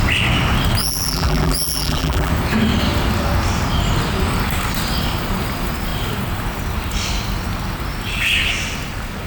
Soundscapes > Urban
20250521 Castelbuono morning pt2
recorded with an Oppo A9 mobile phone between 7:20 and 7:30 a.m. in Piazza Margherita in Castelbuono (PA) on 22 March 2025. The chirping of swallows can be heard. The cries of blackbirds, pigeons and other birds. A few cars pass through the square. One hears the voices of passers-by in the distance. Some laughter of young people passing by. Meowing of stray cats. Employees of the bakery overlooking the square move chairs and tables.
square, italy, birds, early, fountain, morning, freesound20, town